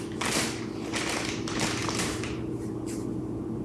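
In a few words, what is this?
hand handling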